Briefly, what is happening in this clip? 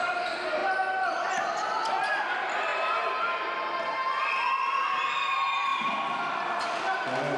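Live sound of a basketball game in an echoing gym: a ball bouncing on the hardwood court, with players' and spectators' voices throughout.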